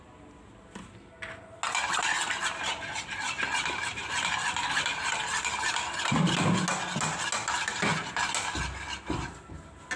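Two raw eggs with salt being beaten in a bowl, the utensil clicking and scraping rapidly against the bowl. It starts about one and a half seconds in and runs on until near the end.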